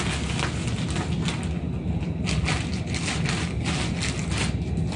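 Thin plastic bag crinkling and crackling irregularly as cotton balls are shaken out of it, over a steady low hum.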